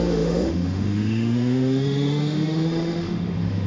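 Sport motorcycle engine accelerating hard. Its pitch drops sharply under a second in, then climbs steadily as it pulls away, fading near the end.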